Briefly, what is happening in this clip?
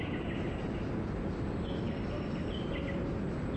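Rainforest ambience.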